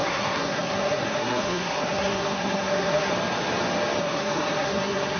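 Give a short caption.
Steady machinery noise of a ship's steam engine room.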